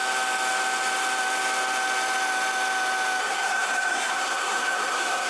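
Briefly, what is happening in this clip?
Combine running during corn harvest, heard from inside the grain tank: a steady high machine whine over a dense hiss, with shelled corn pouring from the fill auger into the tank.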